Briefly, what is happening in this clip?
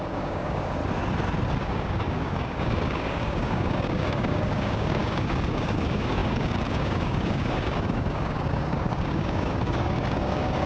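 Wind rushing over an SJ4000 action camera's microphone on a moving motorcycle, with the engine running underneath.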